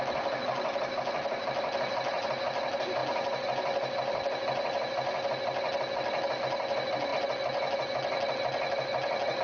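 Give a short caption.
EW-02A automatic wire cutting and stripping machine running continuously, feeding thin wire and cutting and stripping short lengths in rapid cycles. It makes a steady, fast mechanical chatter with a high, steady whine.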